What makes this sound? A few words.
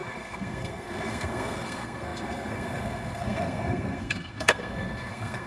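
skateboard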